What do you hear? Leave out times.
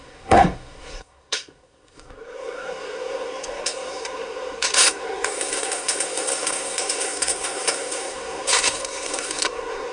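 Paint being scraped off a steel tricycle seat in a series of quick rasping strokes.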